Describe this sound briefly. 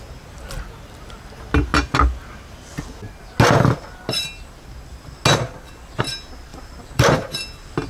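Cleaver striking a round wooden chopping block in irregular single chops.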